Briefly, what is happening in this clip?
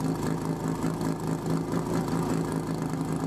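Portable fire pump engine running at a steady idle.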